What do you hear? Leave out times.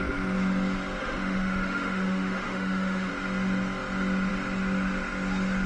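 Outboard motor of an open boat running steadily at speed, a continuous drone with a regular throb, over the rush of water and wind.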